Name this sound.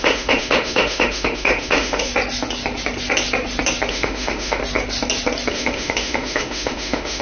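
spray bottle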